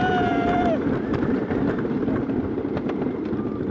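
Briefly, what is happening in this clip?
A CCI wooden roller coaster train running flat out over its wooden track, heard from the front seat as a loud, steady rumble and rush.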